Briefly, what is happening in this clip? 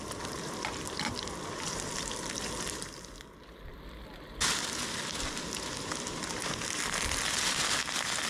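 Food sizzling in a hot wok on a camp stove as sausage, garlic and cabbage are stir-fried.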